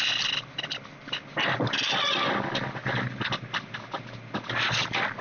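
Sheet of painting paper being handled and shifted, rustling and crinkling in short irregular bursts with a few light taps.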